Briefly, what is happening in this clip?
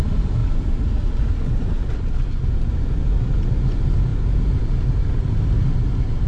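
Steady, loud low rumble of a car on the move, heard from inside: road noise and wind buffeting the microphone.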